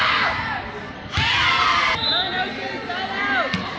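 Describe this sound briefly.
Indoor volleyball rally: the ball struck and hitting the floor, sneakers squeaking on the hardwood court, and players and spectators calling out, all echoing in a large gymnasium.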